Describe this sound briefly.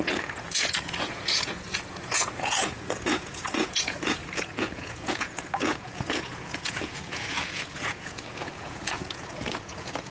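Eating crunchy food: crisp crunches of chicharon (fried pork rinds) being bitten and chewed, along with chewing of adobo chicken feet. The crunches come irregularly throughout.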